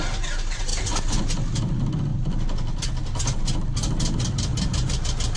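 Cessna 172's piston engine and propeller running steadily at low power on the ground, heard from outside the cabin close to the engine, with rapid irregular ticks over a low rumble.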